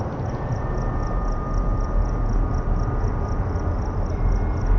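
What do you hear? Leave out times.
Crickets chirping in a steady, evenly pulsed high trill over a low, steady rumble.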